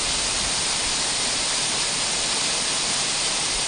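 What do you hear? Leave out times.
Waterfall: water falling and splashing in a steady, unbroken hiss, strongest in the higher pitches.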